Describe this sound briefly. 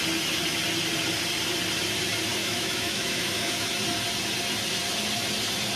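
Steady rushing hiss of water and air moving through an air-over-media iron and sulfur filter as its rapid rinse ends and the air cap rebuilds.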